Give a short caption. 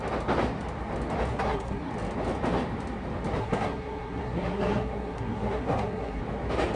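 JR East E233-series electric train heard from inside motor car MoHa E233-1419 while running between stations. A steady rumble runs throughout, with the wheels clicking over rail joints again and again.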